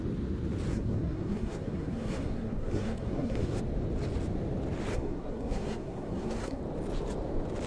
chesil cove, Portland, Dorset, UK - walking on chesil beach